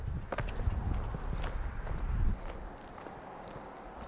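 Indian Challenger V-twin motorcycle under way, a low uneven rumble of engine and wind buffeting on the microphone that eases off about three seconds in.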